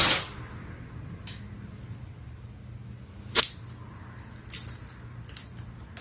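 A ceramic plate set down with a short clatter, then a few sharp little clicks in the second half as raw red shrimp shells are cracked and peeled off by hand.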